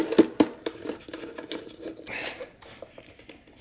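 Light clicks and rattles of hard plastic being handled: a snowmobile glove-box console lid with a USB outlet fitted into it. The clicks come in a quick run in the first second, then a few scattered ones.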